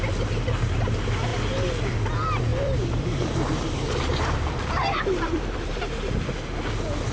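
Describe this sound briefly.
Steady low rumble of a moving vehicle and wind on the microphone, with children's shouts and calls breaking in over it now and then.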